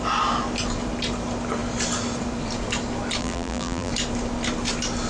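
Chopsticks clicking and tapping against plates and dishes at an uneven pace, with soft eating sounds in between, over a low steady hum.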